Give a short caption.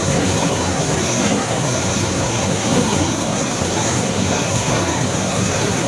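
Steady rushing of bulk coal pouring from a floating crane's loading chute into a ship's cargo hold, with a steady machinery hum underneath.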